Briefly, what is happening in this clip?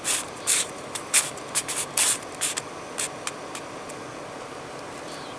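A car running.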